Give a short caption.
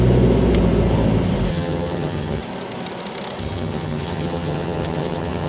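Car engine and road noise heard from inside the cabin while the car moves slowly through a checkpoint lane.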